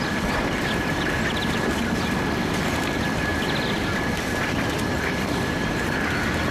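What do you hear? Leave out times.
Fieldfares calling.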